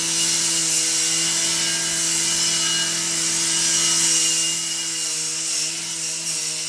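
Angle grinder cutting through a metal surveillance mast: a steady motor whine under a strong hiss from the disc grinding into the metal. It dips slightly in pitch and level a little past halfway.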